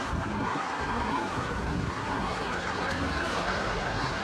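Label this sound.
emergency siren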